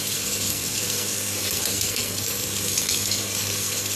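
Chopped onions frying in hot oil in a pot: a steady sizzle with scattered small crackles, the onions already turning light brown.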